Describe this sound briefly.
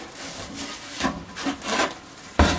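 Corroded metal machine-gun ammunition box being handled with gloved hands: irregular scraping and rubbing of metal on metal.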